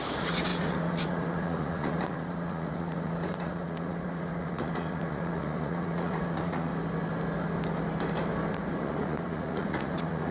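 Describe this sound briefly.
Steady low hum of a standing diesel passenger train idling.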